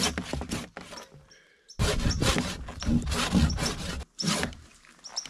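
Hand saw cutting through a birch trunk in runs of quick back-and-forth strokes, with a short pause about a third of the way in.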